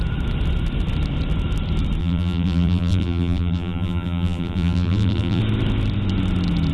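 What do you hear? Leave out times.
Weight-shift trike's pusher engine and propeller running throttled back on final approach, with wind rushing over the wing-mounted camera.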